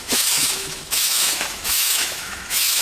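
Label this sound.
broom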